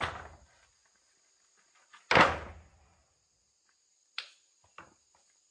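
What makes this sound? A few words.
thuds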